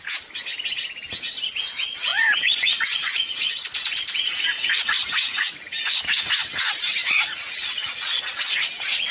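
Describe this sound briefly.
Noisy, agitated chorus of bird calls from a bird-lure recording built around drongo (srigunting) calls: rapid chirps, clicks and short rising whistles.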